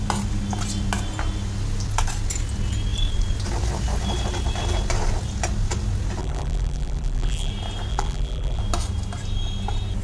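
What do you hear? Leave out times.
Steel spatula and spoon stirring, scraping and clinking against an iron kadai and a steel plate as chopped vegetables go into hot oil, over the sizzle of garlic and ginger frying on a low flame. A steady low hum runs underneath.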